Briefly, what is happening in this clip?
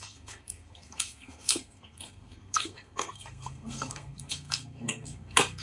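Close eating sounds of people eating rice and curry by hand: irregular wet clicks of chewing and lip-smacking, with occasional clinks of a fork and fingers against plates.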